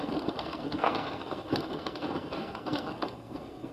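Wheelchair rolling over stone paving: a steady mechanical whirring with a dense, irregular rattle, easing off a little near the end.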